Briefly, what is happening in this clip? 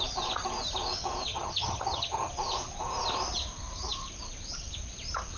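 Many birds chirping continuously in quick, high, falling notes.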